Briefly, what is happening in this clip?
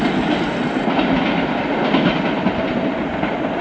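Express passenger train's coaches rushing past at speed, wheels clattering over the rail joints.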